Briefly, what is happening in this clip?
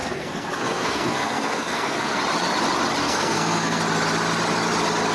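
A 1991 BMY M925A2 military 6x6 truck's diesel engine runs steadily under load, crawling over sand and gravel with a Jeep on tow, alongside the rumble of its tyres.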